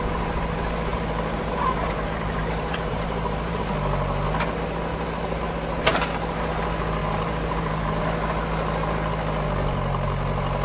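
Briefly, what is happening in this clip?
JCB backhoe loader's diesel engine running at idle.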